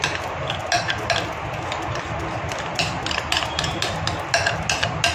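Metal spoon clicking and scraping against a glass while thick batter is scooped into a plastic piping bag lining it. The sharp ticks come irregularly at first and more often near the end.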